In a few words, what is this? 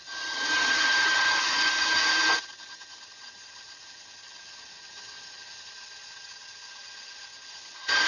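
welder and grinder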